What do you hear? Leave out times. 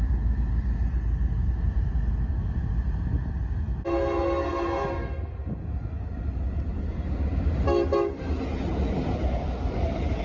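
BNSF diesel freight locomotives rumbling past.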